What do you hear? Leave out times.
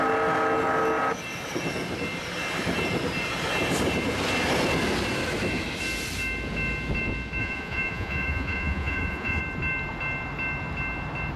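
A Sounder commuter train of bilevel coaches runs past at speed.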